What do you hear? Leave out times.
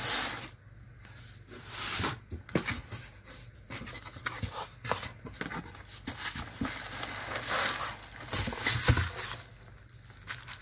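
A cardboard shipping box being torn open by hand, with packing tape and cardboard flaps ripping and crinkling in irregular bursts and a few sharper, louder rips.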